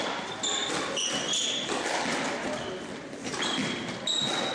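Squash rally on a wooden court: rubber-soled shoes squeak in many short, high chirps as the players turn and push off, between sharp knocks of the ball off racquets and walls.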